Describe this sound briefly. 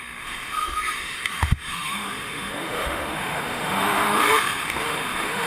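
Dirt bike engine revving hard, its pitch climbing and dropping again and again as the rider accelerates, shifts and backs off around a motocross track. Wind rushes over the helmet microphone the whole time, and sharp knocks come through now and then from bumps and landings.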